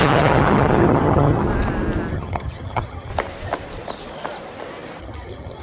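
A sudden loud boom that dies away over about three seconds, followed by a few faint clicks.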